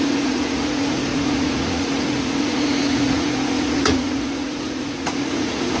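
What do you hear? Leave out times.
Steady low hum of a small running motor or fan.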